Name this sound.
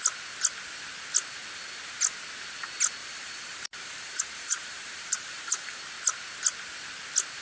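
bat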